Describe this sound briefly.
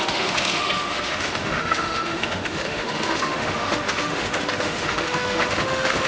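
Pot of water at a rolling boil with glass noodles in it, bubbling and crackling steadily.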